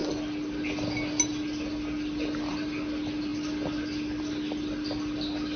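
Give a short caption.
Dishes and cutlery clinking lightly and now and then during a meal at the table.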